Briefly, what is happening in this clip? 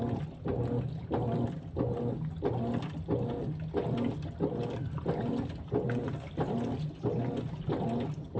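Consul 16 kg top-load washing machine agitating a load of jeans in soapy water.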